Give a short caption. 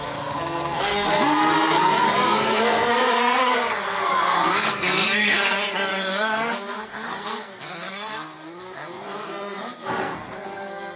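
Several remote-control 4WD racing trucks' motors whining and rising and falling in pitch as they accelerate and lift off.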